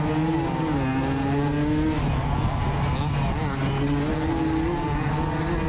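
Suzuki AX100's two-stroke single-cylinder engine revving hard at racing speed, its pitch wavering up and down. It eases off briefly around two and a half seconds in, then revs back up.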